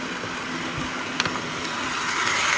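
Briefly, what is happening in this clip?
HO-gauge model train, an EF81 electric locomotive hauling Suhafu 42 coaches, running on the track with a steady rolling rumble of wheels on the rails.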